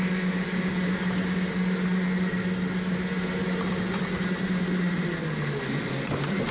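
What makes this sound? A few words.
go-kart engine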